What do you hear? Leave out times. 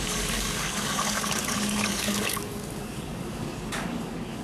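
A stream of water pouring into a stainless steel bowl, filling it.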